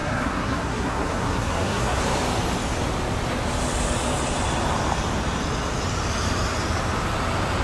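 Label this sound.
street traffic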